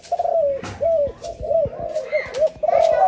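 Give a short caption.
Spotted dove cooing over and over.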